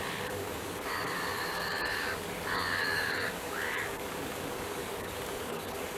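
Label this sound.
crow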